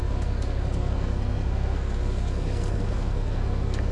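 Steady low drone of an engine running on board a fishing boat, unchanging throughout, with a couple of faint clicks near the end.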